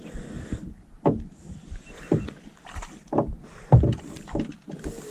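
Water slapping and lapping against a small boat's hull: irregular knocks and splashes about once a second over a soft washing hiss.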